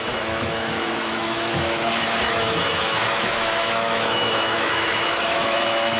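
Vacuum cleaner running steadily, a loud motor whine over rushing air, switching on abruptly at the start.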